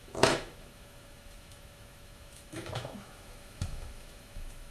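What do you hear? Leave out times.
Desk handling sounds as a pen is put aside.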